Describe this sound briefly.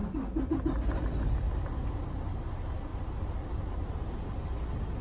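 A semi-truck's diesel engine is started from the cab.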